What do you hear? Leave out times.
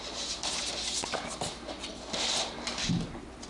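Airedale Terrier puppy's claws clicking and scrabbling on a hardwood floor as she plays. There are scattered sharp taps.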